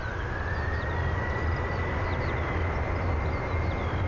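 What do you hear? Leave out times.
Boeing 737-800's CFM56-7B turbofans spooling up for the takeoff roll.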